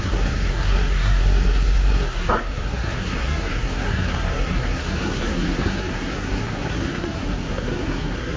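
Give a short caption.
Heavy rain and traffic on a wet road: a steady hiss of rain and tyre spray.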